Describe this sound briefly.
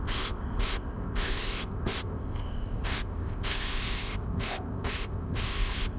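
Aerosol spray-paint can (Rust-Oleum High Heat) hissing in more than a dozen short bursts, a few of them held longer, as a coat of paint goes on.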